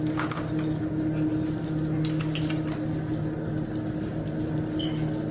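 Kittens scrambling in and out of a wicker basket on a towel: scattered light clicks, scratches and rustles of claws on wicker and cloth, over a steady low electrical hum.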